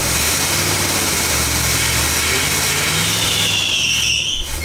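1985 Oldsmobile Cutlass 442's V8 at hard throttle with a rear tire spinning, a loud hiss of wheelspin over the engine that starts and stops abruptly, with a tire squeal in the last second or so.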